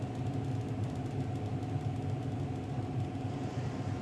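A steady low mechanical hum with no distinct clicks or other events.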